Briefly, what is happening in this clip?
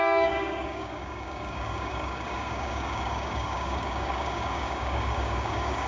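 Diesel locomotive (Materfer MTF 3300) approaching and sounding its multi-note horn.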